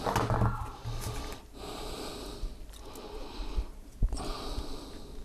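A man breathing heavily through his nose close to the microphone, a few long breaths, with a few small clicks of plastic model track and wire being handled.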